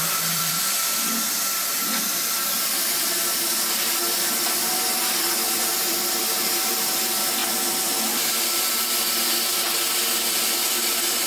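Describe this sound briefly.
xTool S1 40 W enclosed diode laser cutter running a cut through 0.15 mm stainless steel shim. Its active extraction fan makes a steady airy hum.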